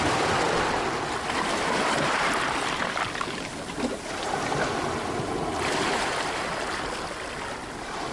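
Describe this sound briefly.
Ocean waves breaking.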